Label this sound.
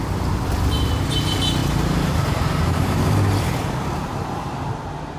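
vehicle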